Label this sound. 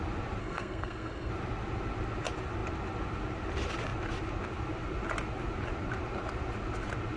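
hand tools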